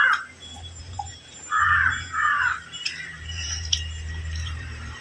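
A crow cawing: one caw at the start, then two more in quick succession about two seconds in, over a faint low hum.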